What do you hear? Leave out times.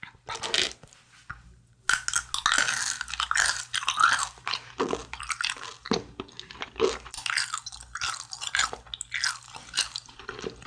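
Close-miked crunching and chewing of small chewy candy sticks (mermaid candy), in several spells of loud crunchy bites with softer chewing between.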